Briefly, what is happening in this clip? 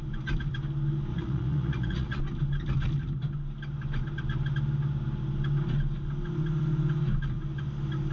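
John Deere 190E excavator's diesel engine running steadily under working load, heard from inside the cab, with irregular clanks and knocks throughout as the boom and bucket move and push soil.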